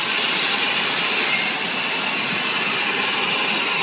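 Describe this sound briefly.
Cable extrusion line machinery running: a steady mechanical noise with a hiss.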